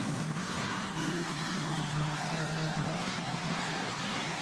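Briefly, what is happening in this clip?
Several rookie stock car engines running hard in a racing pack, a steady loud drone whose pitch rises and falls as the cars pass.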